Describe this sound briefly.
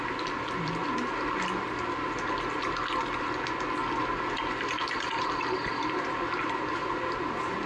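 Water pouring and trickling from a tippy-tap, a foot-pedal-tipped water container, onto hands being rinsed of soap.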